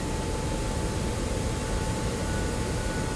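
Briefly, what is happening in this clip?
Steady industrial machinery noise in a steelmaking plant.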